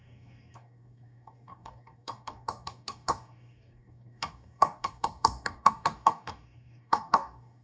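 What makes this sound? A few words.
bottle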